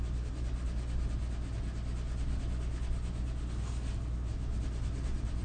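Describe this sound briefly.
Pencil shading on drawing paper: faint, continuous rubbing strokes of graphite over the sheet, with a few light taps, over a low steady electrical hum.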